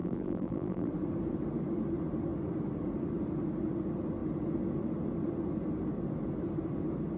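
Steady in-flight cabin noise of a Skymark Boeing 737-800 airliner: the even rush of jet engines and airflow with a steady low drone underneath.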